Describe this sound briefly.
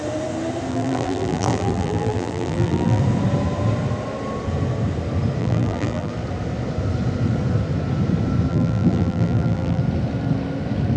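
Electric commuter train pulling away, its traction-motor whine rising steadily in pitch as it accelerates, over a growing rumble of wheels on rail.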